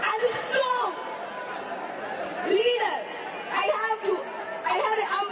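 Speech only: a woman talking into a microphone in a large hall, with some chatter.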